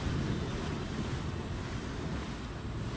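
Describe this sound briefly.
Kayak hull being dragged over grass by its bow rope: a steady rough swishing and rumbling.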